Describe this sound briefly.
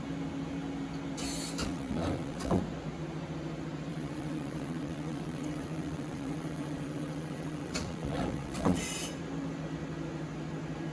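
Mori Seiki ZT 1000Y CNC lathe running at idle with a steady hum.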